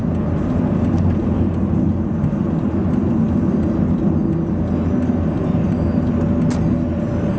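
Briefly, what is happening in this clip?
Steady road noise of a car at expressway speed, heard inside the cabin: a constant low drone of tyres and engine.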